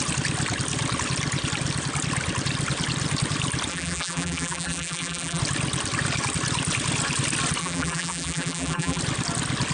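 Water trickling and running steadily through a small muddy channel, with one sharp click a little over three and a half seconds in.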